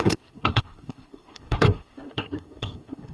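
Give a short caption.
Irregular metal clinks, taps and short scrapes as a cast bracket of a surface grinder's vertical feed is handled and fitted down over a threaded feed screw clamped in a vise.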